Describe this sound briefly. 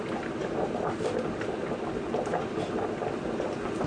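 A pot of spaghetti boiling in water.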